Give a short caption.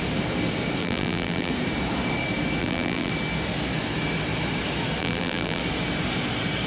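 Plastic sheet extrusion line running: a loud, steady mechanical roar of motors and fans.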